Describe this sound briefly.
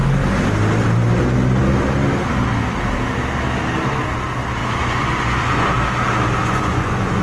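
Street traffic.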